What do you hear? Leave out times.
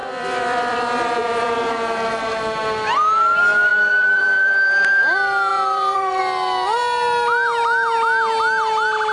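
Several emergency-vehicle sirens sounding together, cycling between slow rising and falling wails and fast warbling yelps, over steady lower horn-like tones.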